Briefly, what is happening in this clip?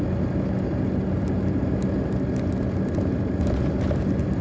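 Detroit Diesel Series 60 diesel engine of a 2002 MCI D4000 coach running at a steady pitch, heard from on board the bus, with a few brief clicks or rattles now and then.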